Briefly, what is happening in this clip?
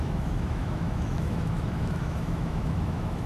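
Steady low background rumble.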